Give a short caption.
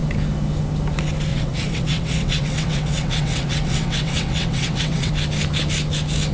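Knife scraping reed cane held on a reed-making easel, profiling (thinning) the cane for a tenor krummhorn reed.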